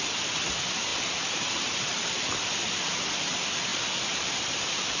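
A mountain stream rushing: a steady hiss of flowing water.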